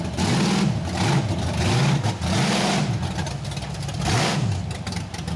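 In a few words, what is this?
mud truck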